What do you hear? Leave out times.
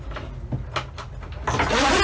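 Zipper on a boat's canvas cockpit tent being pulled open.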